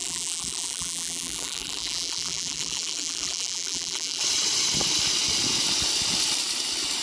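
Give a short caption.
Water spraying from a garden hose nozzle into a plastic tub, a steady hissing splash.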